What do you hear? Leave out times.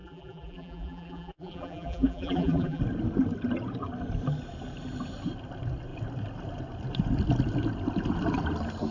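A scuba diver breathing through a regulator underwater.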